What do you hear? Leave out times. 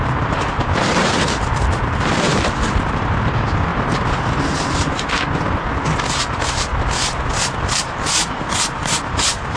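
A few scraping knocks as gear is set down on concrete.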